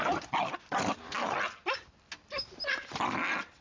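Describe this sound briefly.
Six-month-old Belgian Malinois puppy barking and growling in irregular bursts during early bite-work training.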